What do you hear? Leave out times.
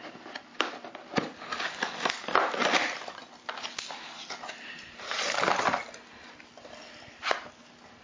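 A cardboard flat-rate shipping box being slit open with a folding knife and handled: irregular scrapes, taps and clicks.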